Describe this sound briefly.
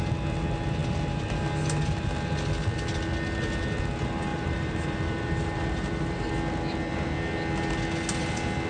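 Airbus A320 cabin noise while taxiing, heard from a seat over the wing: the jet engines running at idle make a steady hum with several constant tones over a low rumble.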